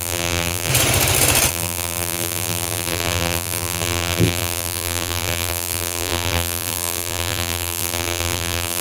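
Electric hand mixer running steadily at speed, its beaters whipping an egg, sugar and milk pancake batter in a bowl as the milk goes in. A single sharp knock comes about four seconds in, and the sound cuts off suddenly at the end.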